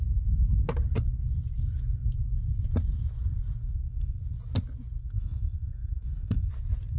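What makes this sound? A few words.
knocks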